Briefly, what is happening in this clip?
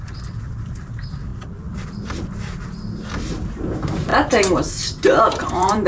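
Scattered sharp metallic clicks and knocks of a hand tool working the clamp loose on a car's lower radiator hose, over a low steady hum.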